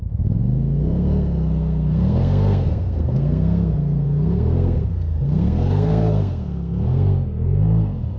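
Polaris RZR Pro XP side-by-side's turbocharged engine revving up and dropping back again and again, a swell in pitch about every second.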